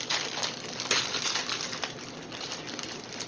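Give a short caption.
Thin plastic Twinkie wrappers crinkling as they are peeled open by hand: irregular crackling with a few sharper snaps.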